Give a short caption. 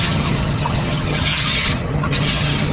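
Volvo 235EL excavator's diesel engine running steadily, heard from inside the cab.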